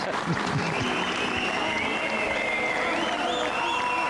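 Arena audience applauding, settling into steady clapping about a second in.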